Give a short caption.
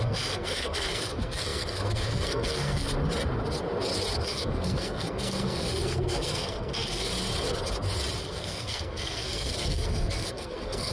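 Sandpaper rubbed by hand along the wooden stock of a Riffe Euro speargun, a rough, continuous scratching that swells and fades with the strokes.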